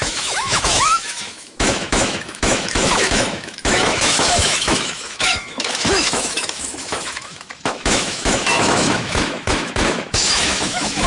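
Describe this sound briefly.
Shootout gunfire: repeated rifle and gun shots in rapid volleys with short pauses between, mixed with glass shattering.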